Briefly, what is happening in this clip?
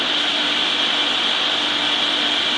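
Electric peanut butter grinding mill running steadily under load as it grinds roasted peanuts into smooth paste: an even machine hum with a bright high hiss, unchanging throughout.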